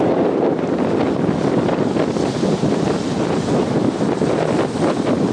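Strong wind buffeting the microphone: a steady, loud rushing, with choppy lake water beneath it.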